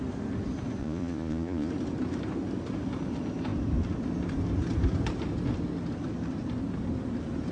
vent fort dans le port de plaisance de saint pierre